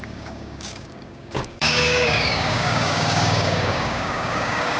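Motor vehicles, a van and cars, driving past on a mountain road: engines running with tyre and road noise, starting abruptly about two seconds in after a quieter stretch with a few light clicks.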